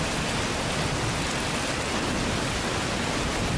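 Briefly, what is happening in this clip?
Steady heavy rain falling.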